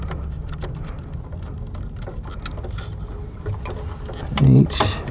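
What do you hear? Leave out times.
Scattered small clicks and rustles of wire spade terminals and a plastic furnace control board being handled as wires are pulled off one at a time, over a low steady hum.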